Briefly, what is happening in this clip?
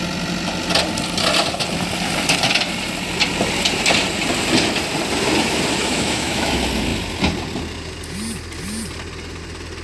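Toyota Dyna dump truck's diesel engine idling.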